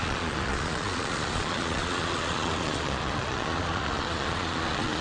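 Steady, loud rush of motorcycle and road noise with no clear engine note and no distinct events.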